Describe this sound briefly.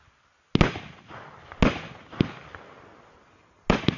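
Inter Mezzo fireworks cake (compact battery) firing its shots in sequence.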